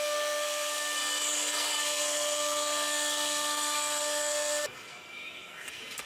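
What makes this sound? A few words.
CNC router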